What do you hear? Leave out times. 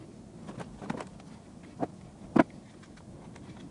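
Scattered light clicks and knocks of hand tools against a small plastic project box.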